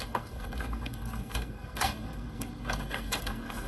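Light clicks and taps of a sheet-metal cover plate being slid back into an all-in-one PC's metal chassis and tucked under its edge, with one sharper click about two seconds in.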